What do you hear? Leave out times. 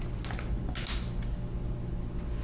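A handful of short, sharp clicks and taps from a drinking glass being handled, over a steady low hum.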